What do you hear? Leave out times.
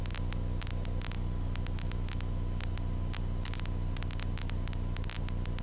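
Steady low electrical hum and hiss on a light aircraft's intercom audio feed, crackling with frequent irregular static clicks.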